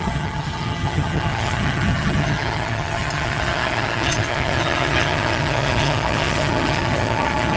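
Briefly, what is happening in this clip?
Diesel-hydraulic shunting locomotive of the Krupp-built D301 class running as it moves through the yard, its engine pitch rising and falling and growing louder as it comes closer, with a scatter of sharp clicks.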